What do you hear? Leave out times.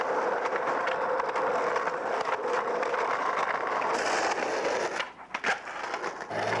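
Skateboard wheels rolling on concrete and pavement, with the cracks and clacks of the board hitting the ground on tricks.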